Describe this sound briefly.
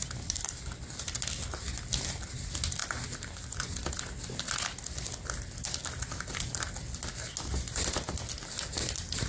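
Dense, irregular crackling: many small sharp clicks, with no chirping.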